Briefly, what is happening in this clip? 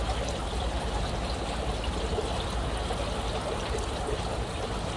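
A small stream flowing, a steady trickling rush of water.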